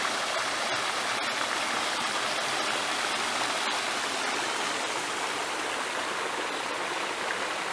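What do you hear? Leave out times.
Small waterfall on a mountain stream, water rushing steadily down a narrow rock channel.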